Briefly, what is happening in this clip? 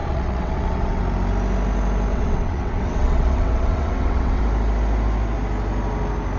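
Caterpillar 950B wheel loader's diesel engine running steadily.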